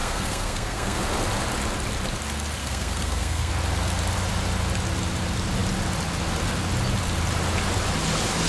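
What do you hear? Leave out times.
A Jeep's engine running as it drives a flooding trail in heavy rain.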